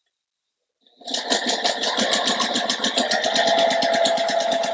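Electric sewing machine starts about a second in and then runs steadily, its needle stitching at a fast, even rate of about ten stitches a second over a steady motor whine, as it sews a seam joining rows of quilt squares.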